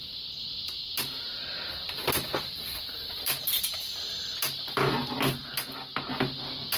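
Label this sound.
electric fence charger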